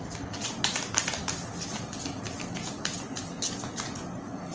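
A deck of tarot cards being shuffled by hand: faint, irregular clicks and flicks of card against card.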